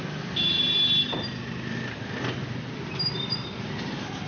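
Busy city street ambience with traffic, and a short, high-pitched squeal about half a second in that is the loudest sound. Two quick high chirps come a little past the middle.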